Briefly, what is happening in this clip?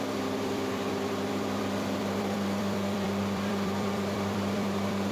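Steady drone of running machinery in an engine room, a constant low hum over a broad rushing noise.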